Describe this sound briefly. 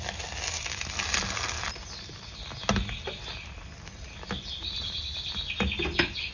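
Eggplant slices in a thin batter sizzling in a hot nonstick frying pan.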